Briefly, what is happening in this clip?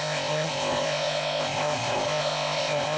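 Stihl 070 two-stroke chainsaw running at high revs while cutting through timber, its pitch wavering up and down in a steady rhythm as the chain works in the wood.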